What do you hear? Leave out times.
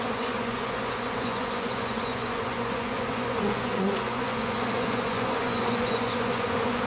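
Honey bees buzzing in a steady, even hum with no break.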